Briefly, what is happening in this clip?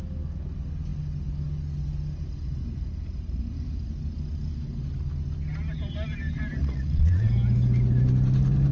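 Pontiac G8's engine heard from inside the cabin, idling.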